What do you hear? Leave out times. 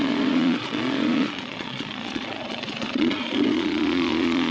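Husqvarna TX300i two-stroke dirt bike engine revving up and down over and over.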